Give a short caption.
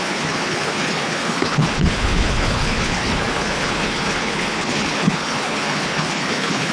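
Steady hiss of rain falling during a rainstorm.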